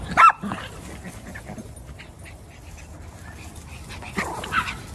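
A dog barks once loudly a little under half a second in, with quieter barks near the end.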